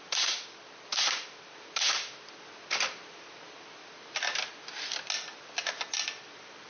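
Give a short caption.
Manual typewriter typing: the typebars strike the paper as sharp, separate clacks in an irregular rhythm, some in quick runs and some with pauses between.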